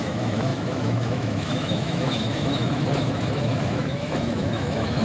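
Small battery-electric mini truck driving slowly across pavement: a steady low running noise from its motor and tyres, with light metallic jingling from the chains and ornaments hung on it.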